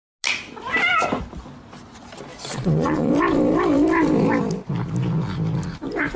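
Domestic tabby cat vocalising while it eats: a short, wavering, higher-pitched call about half a second in, then from about three seconds in a low, wavering, drawn-out call, broken by short pauses.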